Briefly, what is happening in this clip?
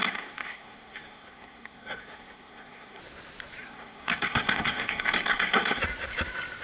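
Paintball marker firing.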